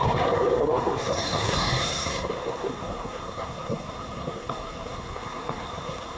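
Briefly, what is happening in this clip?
Scuba diver breathing through a regulator underwater.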